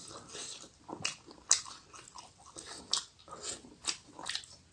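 A person chewing a mouthful of rice and fish curry eaten by hand, with many irregular sharp mouth smacks and clicks.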